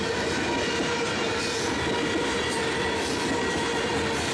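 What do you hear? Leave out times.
Covered hopper cars of a freight train rolling past at close range: a loud, steady rumble and rattle of steel wheels on the rails, with a steady whining tone running over it.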